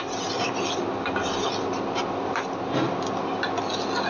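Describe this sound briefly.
A spoon stirring milk tea in a pot on the stove, with scattered scrapes and light clinks of the spoon against the pot over a steady hiss and faint hum.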